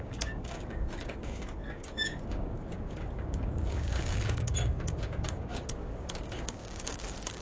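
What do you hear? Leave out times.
Wooden cable-tool drilling rig machinery working.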